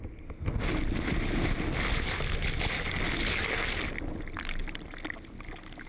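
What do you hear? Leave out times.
Breaking waves churning the shallow sea into whitewater, heard underwater as a loud rushing roar.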